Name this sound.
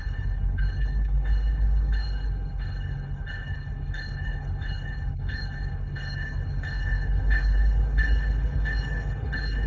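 locomotive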